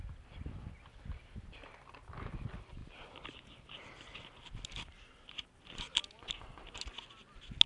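Footsteps and handling noise from someone walking across grass with the camera, irregular low thumps at first, then several sharp clicks and knocks in the second half.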